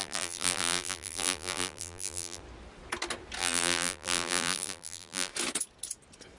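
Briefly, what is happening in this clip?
Loose British coins, mostly pound coins and 50p pieces, being raked, picked up and stacked by hand on a desk.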